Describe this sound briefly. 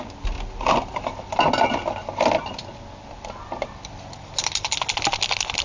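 Hands rummaging through plastic parts bins on a metal shelf.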